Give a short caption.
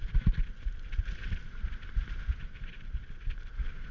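Mountain bike rolling fast downhill over rough grass and dirt, picked up by a body-mounted action camera: a continuous rumble and whirr with frequent knocks and rattles as the bike jolts over bumps.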